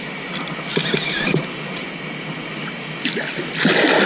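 A couple of sharp clicks from the rod and reel being worked, then a short splash near the end, likely the hooked catfish thrashing at the surface. A steady chorus of night insects hums underneath.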